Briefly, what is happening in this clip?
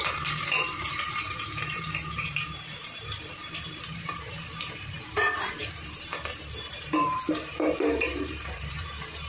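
Sliced onions dropped into hot oil in a metal pot: a loud sizzle that starts suddenly and slowly dies down, with a slotted spoon scraping and knocking against the pot as they are stirred.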